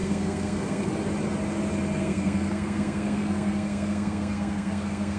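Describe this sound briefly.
John Deere self-propelled forage harvester with a Kemper rotary corn head chopping standing corn.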